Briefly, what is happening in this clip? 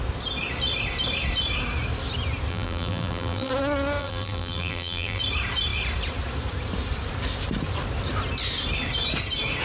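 Honey bees buzzing around an open hive.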